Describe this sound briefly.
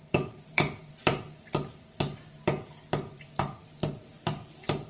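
A wooden pestle pounding in a hand mortar.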